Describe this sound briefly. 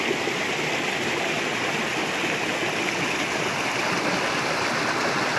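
Mountain stream rushing over rocks and small waterfalls into clear pools.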